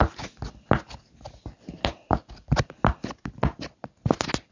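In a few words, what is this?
pop-it toy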